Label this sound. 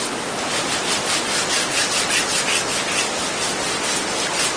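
paintbrush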